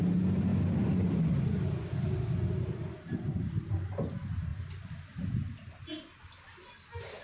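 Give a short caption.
Diesel engine of a Mercedes-Benz 1570 city bus heard from inside the passenger cabin, pulling with its pitch rising and falling.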